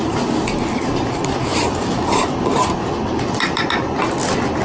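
Parts of a metal backpacking stove being handled and fitted together: light scraping with three quick metallic clicks about three and a half seconds in.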